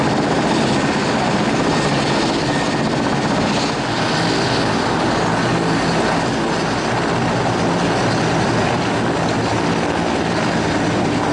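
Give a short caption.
Mil Mi-8MTV-1 twin-turbine helicopter running close by, a loud steady din of main-rotor beat and turbine noise.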